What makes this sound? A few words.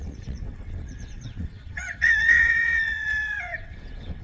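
rooster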